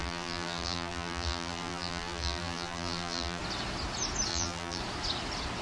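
Budgerigars chirping: short high chirps about twice a second over a steady hiss, with a quick run of three higher chirps a little past the middle.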